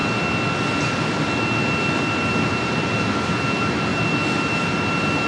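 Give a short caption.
A steady machine roar with a constant high whine over it, unchanging in level.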